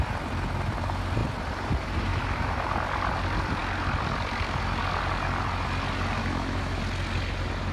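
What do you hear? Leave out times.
Mi-26 heavy-lift helicopter running on the ground, its twin turboshaft engines and slowly turning eight-blade main rotor making a loud, steady drone with a low hum underneath.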